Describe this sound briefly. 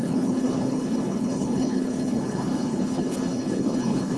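Jet airliner's engines heard from inside the passenger cabin during the climb after takeoff: a steady drone with a strong low hum and several faint, steady high whines over it.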